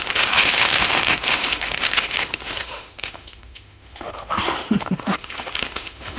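Loud crinkling and rustling right at the microphone for about three and a half seconds, then dying down, with a few short voice sounds near the end.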